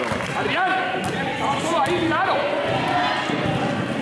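Sounds of a basketball game in a sports hall: indistinct shouts and calls from players and spectators, with a basketball bouncing on the court floor.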